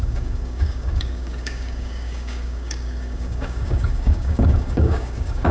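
Metal shift rod of a 1976 25 hp Evinrude lower unit being worked up and out of the gearcase: scattered light clicks, a run of knocks about four seconds in, then two sharp clanks near the end, the last one ringing briefly.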